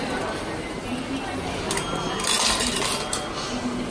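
Coins and a ticket dropping into a train-station ticket machine's change tray: a short clinking rattle about two and a half seconds in, with a few single clicks before and after, as the machine pays out change. Faint background chatter.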